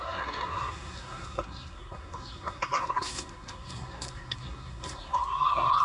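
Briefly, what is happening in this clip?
Chickens clucking and calling.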